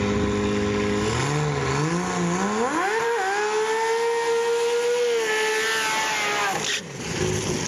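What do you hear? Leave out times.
Supercharged V8 dragster engine doing a burnout.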